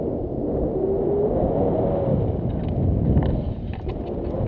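Wind rushing over the microphone of a camera held out in tandem paraglider flight: a steady, low, noisy rush with slight rises and falls.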